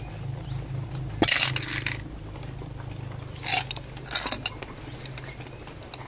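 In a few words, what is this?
air rifle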